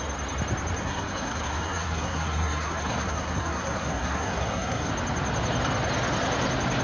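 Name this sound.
insects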